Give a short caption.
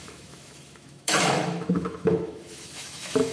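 Damp, hydrated bulgur wheat tipped from a white dish into a plastic mixing bowl.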